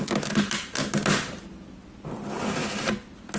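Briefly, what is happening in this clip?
Kinetic sand being sliced with a knife, giving crisp crunchy crackles: short clusters of quick cuts.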